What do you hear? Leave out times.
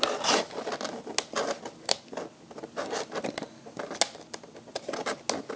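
Cardboard model box and its packaging being handled as a small die-cast model airliner is slid out: uneven scraping, rustling and crinkling with clicks.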